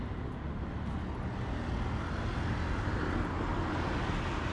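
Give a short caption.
Street traffic: a car approaching and passing close.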